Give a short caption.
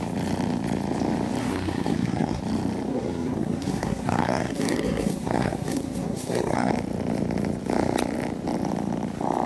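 Kittens purring steadily and strongly, close to the microphone, with short brushing sounds now and then as a hand strokes their fur.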